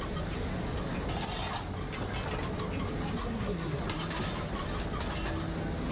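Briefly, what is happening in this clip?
Cab noise of the LNER Class A4 steam locomotive 60009 running, a steady rumble and steam hiss around the open firehole. Coal is shovelled into the firebox.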